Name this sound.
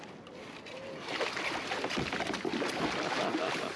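water splashing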